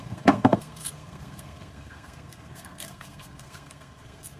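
Long steel knife clinking against a sharpening stone: a loud cluster of sharp metallic strikes about half a second in, then faint scattered clicks and scrapes.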